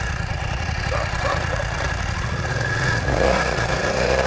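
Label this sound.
motorcycle engine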